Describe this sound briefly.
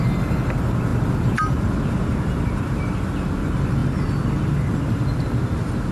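A screwdriver clinking sharply against the rear fan cover of a small Harbor Freight electric pump as it is worked into the hole to turn the motor's cooling fan by hand, checking that the motor spins freely.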